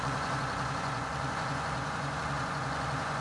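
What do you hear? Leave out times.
Detroit Diesel 12V71 two-stroke V12 marine diesel idling with a steady, even pulse.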